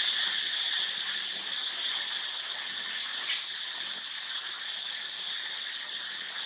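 Steady chorus of insects, a high, even shrill drone that holds without a break, with one brief higher, sharper sound rising over it about two and a half seconds in.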